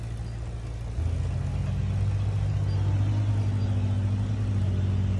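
Heavy diesel engine of earthmoving machinery running steadily, its note stepping up in pitch and loudness about a second in, then holding at the higher revs.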